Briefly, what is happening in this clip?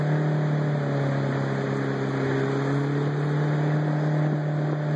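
Outboard jet motor running under way, steady and loud.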